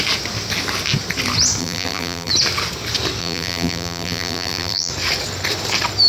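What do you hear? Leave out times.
Footsteps and sandal scuffs on a dirt trail, irregular and close, with a few short high chirps from birds scattered through.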